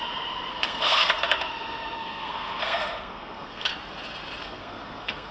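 Metal machine parts and hand tools being handled while screws are undone and parts fitted: two short scraping rubs, about half a second in and about two and a half seconds in, then a few light metal clinks.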